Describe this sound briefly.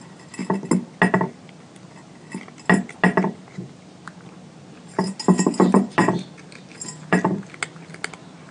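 A kitten crunching dry kibble from a white ceramic compartment dish: irregular bursts of crisp crunches and light clinks against the dish, separated by short pauses, with the densest, loudest run of chewing late on.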